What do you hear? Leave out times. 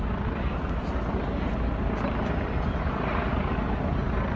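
Helicopter circling overhead, its rotor drone heard as a steady rumble that doesn't let up, mixed with the wash of a city street.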